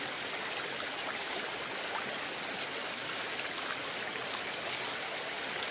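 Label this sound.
stream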